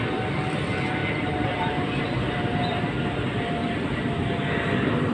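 Steady roar of busy road traffic, with a faint thin whine drifting through most of it.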